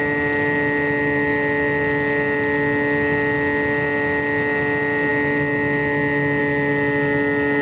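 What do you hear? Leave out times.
Model airplane's motor running with a steady whine, heard from on board.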